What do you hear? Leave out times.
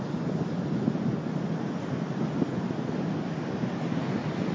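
Steady rushing of wind and water over open shallow water, with wind buffeting the microphone in an uneven flutter.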